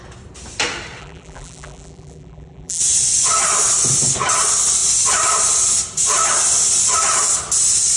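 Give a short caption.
Paint spray gun spraying black dryfall paint onto metal ductwork.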